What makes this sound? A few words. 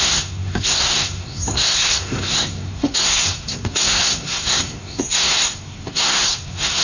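winnowing tray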